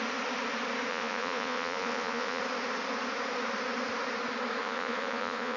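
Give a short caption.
A swarm of honeybees buzzing in flight, a dense, steady hum, as the swarm moves into a new wooden box hive.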